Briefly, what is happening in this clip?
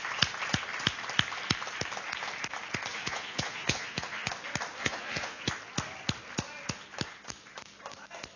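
Audience applauding.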